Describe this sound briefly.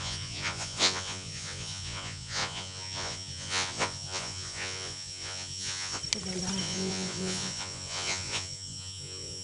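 Footsteps on a dirt path strewn with dry leaves: an irregular run of light crunches and scuffs from people walking, with a steady high-pitched hum underneath.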